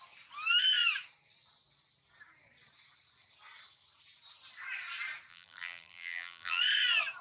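Baby macaque crying: two loud calls that rise and fall in pitch, about half a second in and near the end, with fainter calls between. They are the cries of an infant separated from its mother and troop.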